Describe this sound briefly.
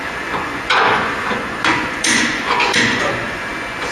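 Sharp clanks and knocks from the hand lever and locking handle on the head of a double-head cutting saw as it is worked by hand.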